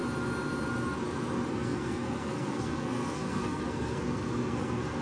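Steady mechanical drone, even and unchanging in level, with low humming tones, and a faint thin high tone in about the first second.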